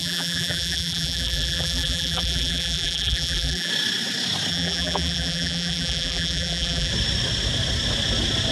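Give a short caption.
A steady, high-pitched chorus of insects chirring in the trees.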